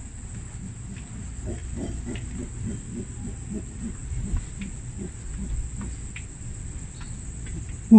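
Steady, high-pitched chorus of rainforest insects, crickets or katydids, with faint low repeated calls underneath. Near the end, a few loud, short pitched sounds break in.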